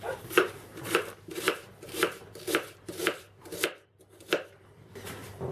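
Kitchen knife slicing an onion into half-rings on a wooden cutting board, about two cuts a second, each stroke knocking on the board. The cutting stops a little before the end.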